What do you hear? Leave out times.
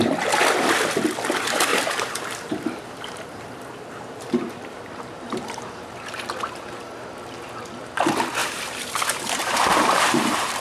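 Dogs paddling in a swimming pool, the water splashing and sloshing around them.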